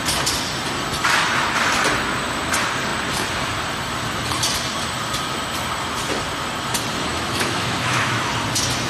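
Snack-bar production and packing line running: a steady machinery din with irregular sharp clicks and knocks, and a couple of short hisses, one about a second in and another near the end.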